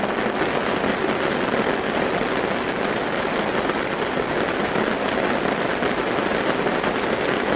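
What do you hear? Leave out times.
Steady rain falling, a dense, even patter of drops that never lets up.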